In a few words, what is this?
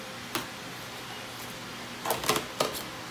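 plastic utensils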